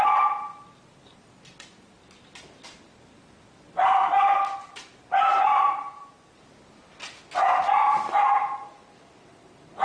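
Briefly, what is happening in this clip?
Miniature schnauzer puppy, about four weeks old, giving short high-pitched yips and barks.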